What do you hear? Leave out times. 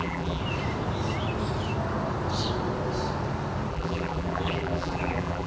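Small birds chirping on and off over a steady low background hum.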